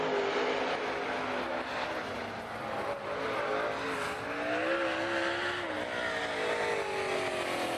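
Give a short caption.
Race car engines running, their pitch wavering up and down.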